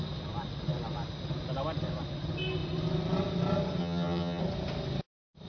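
Low, indistinct voices talking over a steady low hum of engines and traffic. The sound cuts out completely for a moment near the end.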